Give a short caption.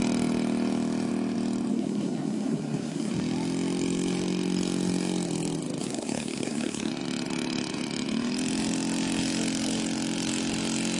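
Engine of a quarter-scale Fokker Eindecker radio-controlled model plane, running at low throttle with small changes in pitch while the plane sits and taxis.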